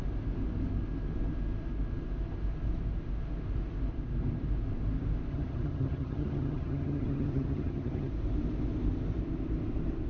Soundscapes > Urban
Train interior
The room tone of a running train
train, subway, locomotive, ambience, station